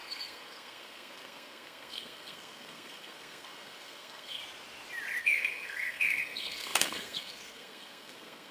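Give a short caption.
Small songbirds chirping in three short bouts of quick twittering over a steady hiss.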